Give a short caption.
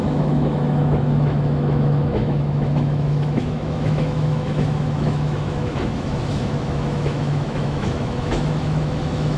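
Passenger express train running, heard from aboard.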